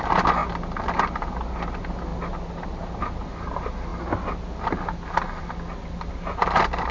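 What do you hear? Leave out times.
Crunchy Cheetos being chewed, with the snack bag crinkling as a hand reaches into it: scattered short crunches and rustles.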